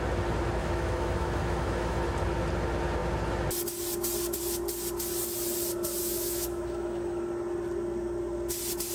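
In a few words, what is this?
paint sprayer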